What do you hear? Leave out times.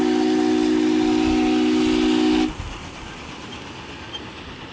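Chime whistle of a 7.25-inch gauge live-steam Union Pacific 'Big Boy' model locomotive, sounding a chord of several notes.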